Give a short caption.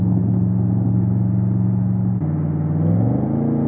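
Audi RS7 Sportback Performance's 4.0-litre twin-turbo V8 engine and exhaust under acceleration: the pitch climbs and drops sharply at each upshift, several times.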